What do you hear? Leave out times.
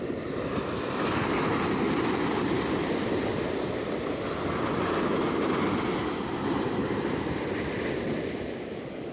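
Small ocean waves breaking and washing up onto a sandy beach, a rushing hiss that swells and fades several times.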